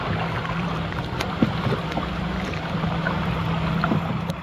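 A motor running steadily: a low, even hum under a rushing noise.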